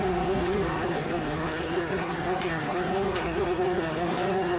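Liebherr LTM 1650-8.1 mobile crane running, a steady mechanical hum with a constant whine, during the raising of its boom. Three short sharp ticks come in the second half, about a second apart.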